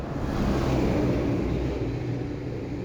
Sound effects > Animals
20250515 1523 sheep and cars phone microphone
sheep and cars
atmophere, field